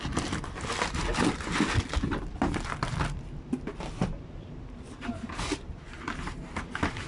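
Clear plastic wrapping around a reel-to-reel tape crinkling as it is handled, and cardboard tape boxes being pulled from a box: a run of short rustles and light knocks, quieter for about a second midway.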